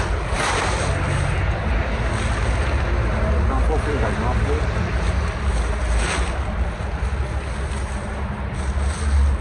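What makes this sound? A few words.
tarp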